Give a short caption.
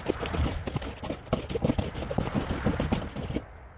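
Dry concrete mix poured from a paper bag into a plastic tub with a rushing hiss.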